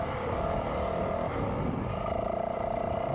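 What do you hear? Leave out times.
Yamaha dirt bike engine running as the bike is ridden along a trail.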